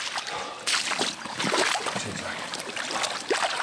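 Lake water splashing and sloshing around a carp retention sling as it is emptied and lifted out, water pouring from the wet mesh, loudest from about one to two seconds in.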